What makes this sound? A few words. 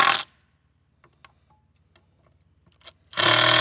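power drill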